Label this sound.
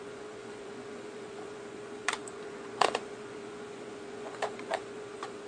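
laptop keyboard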